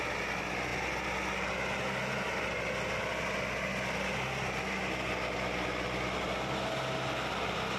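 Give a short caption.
Sonalika DI 750 tractor's diesel engine running under heavy load as it pulls a fully loaded trolley up a slope.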